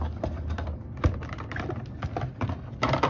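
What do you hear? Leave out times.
Clear plastic blister tray from an external hard drive box being handled: irregular light clicks and crinkles of stiff plastic.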